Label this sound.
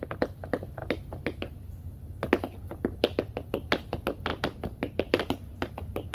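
tap shoes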